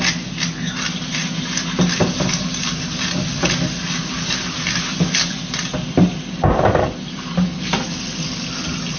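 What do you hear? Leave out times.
Kitchen washing-up and food handling: a cutting board being scrubbed and handled in a stainless steel sink while raw chicken wings are tossed in a plastic bowl. There are about five sharp knocks.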